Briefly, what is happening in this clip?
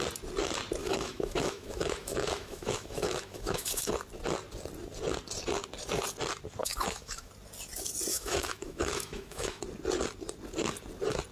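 Close-up chewing of a mouthful of blended shaved ice.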